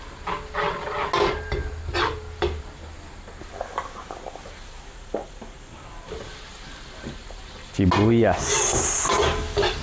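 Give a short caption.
Garlic sautéing in hot oil and margarine in a kawali, with a utensil clicking and scraping against the metal pan as it is stirred.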